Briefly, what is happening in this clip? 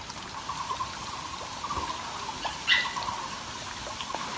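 Running water trickling through forest ambience.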